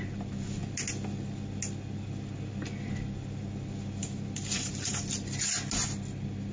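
Ketchup being put on pizza dough: scattered light taps and clicks of kitchen handling, with a short scrape and a sharp clack about five and a half seconds in.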